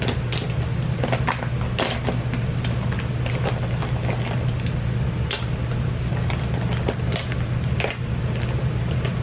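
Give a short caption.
Irregular clicks, taps and light knocks of plastic makeup containers being handled, opened and set down, over a steady low hum.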